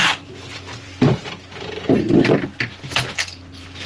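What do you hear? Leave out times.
Knocks and clatter of tools and timber being handled.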